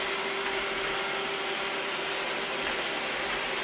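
iRobot Roomba robot vacuum running: a steady hum of its vacuum motor and brushes with a faint steady tone. It is stuck nudging about in a corner it cannot find its way out of.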